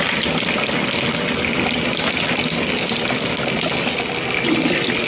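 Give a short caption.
Kitchen tap running into a stainless steel sink as raw salmon portions are rinsed under it, with water splashing over the fish and short clicks and knocks of handling.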